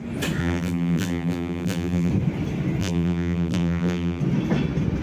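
Train running along the track: a steady rumble with wheels clicking over rail joints about once every two-thirds of a second.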